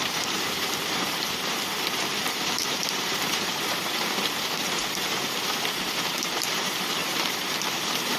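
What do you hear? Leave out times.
Light rain falling on a car's glass and roof, heard from inside the car.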